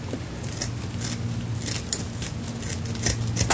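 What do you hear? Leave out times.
Scissors faintly snipping off excess deco mesh: a few scattered short snips.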